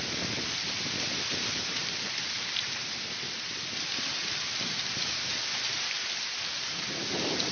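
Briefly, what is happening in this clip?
Heavy rain mixed with hail pelting down steadily on a road and on vehicles.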